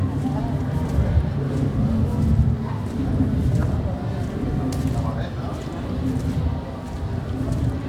Havana, Cuba - Evening walk in La Habana Vieja
Early evening walk in Old Havana, including belly dance (!) performance in Plaza de la Cathedral.